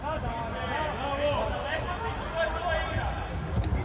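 High-pitched voices calling and shouting over one another across a youth football pitch during play, with one sharp thud near the end.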